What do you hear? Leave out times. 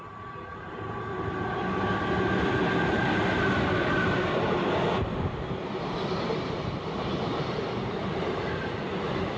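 A passenger train running through the station at speed without stopping, its coaches rumbling and clattering over the rails.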